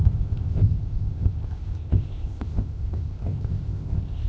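Car driving, heard from inside the cabin: a steady low engine and road rumble with light irregular knocks.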